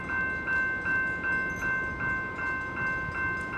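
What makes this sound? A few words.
crossing bell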